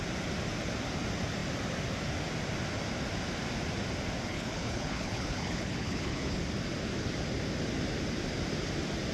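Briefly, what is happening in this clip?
River water pouring over a low weir and churning in the whitewater below.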